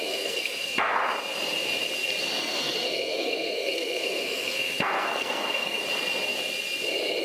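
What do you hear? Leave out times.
F-15C Eagle's twin jet engines heard from inside the cockpit: a steady high whine over a rushing noise.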